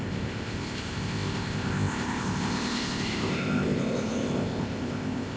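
A man's extremely long, loud burp: a deep, rough, sustained belch that swells to its loudest midway and does not break off.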